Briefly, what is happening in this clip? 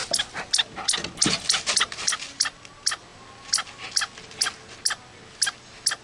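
Chipmunk giving sharp, high chip calls.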